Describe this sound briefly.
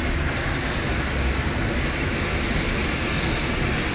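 Steady car engine and road noise heard from inside the cabin, a low rumble with an even hiss over it.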